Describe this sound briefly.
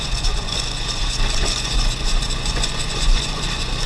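All-wheel-drive 2x2 motorcycle's engine running while riding along a gravel dirt road, with a fluttering low rumble of wind on the microphone.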